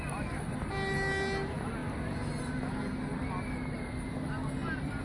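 A horn sounds one short, steady toot about a second in, over the chatter of a crowd.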